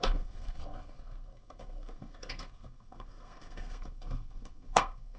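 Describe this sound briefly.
A cardboard Panini Prizm trading-card box being opened by hand.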